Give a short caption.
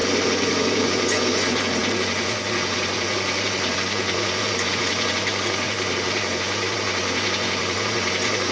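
Emco Maximat metal lathe running steadily at about 240 RPM with a constant hum, while a parting tool cuts into a spinning metal part.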